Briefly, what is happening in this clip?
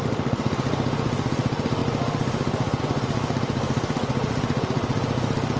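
Boeing 747-400 freighter's four turbofan engines running at taxi power close by: a loud, steady rumble.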